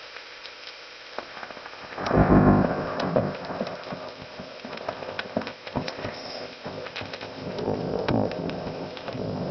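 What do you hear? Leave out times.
Thunder from a nearby lightning strike.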